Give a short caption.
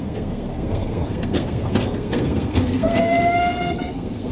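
Narrow-gauge steam locomotive and its coaches running past.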